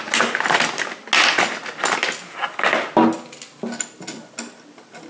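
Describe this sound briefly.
Stiff plastic blister packaging being pried open and the toy worked out of it.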